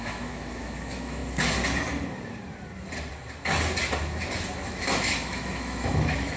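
Automated side-loader garbage truck's engine running steadily while its arm lifts a wheeled cart, tips it into the hopper and sets it back down. Several sharp knocks and bangs come as the cart and its lid strike the truck, the loudest about five and a half seconds in.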